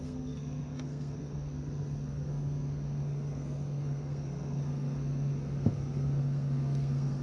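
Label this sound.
trolling motor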